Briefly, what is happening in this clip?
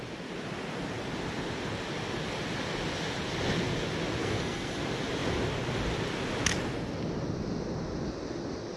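Sea surf breaking and washing against the rocks below, with wind buffeting the microphone.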